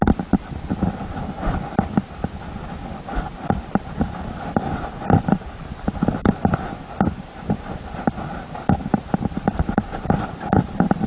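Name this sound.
fishing reel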